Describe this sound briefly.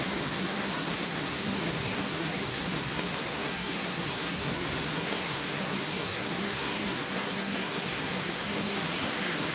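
Heavy rain falling steadily in a thunderstorm, an even hiss with no breaks.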